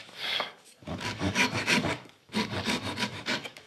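A fine-toothed hand saw cutting kerfs across a stack of wooden lattice bars in rapid short strokes, in two runs with a brief stop in between.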